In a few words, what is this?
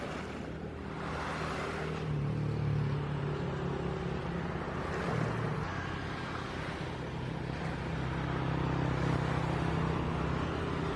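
engine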